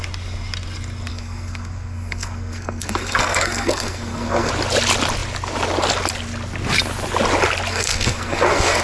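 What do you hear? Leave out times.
River water running with a steady low noise.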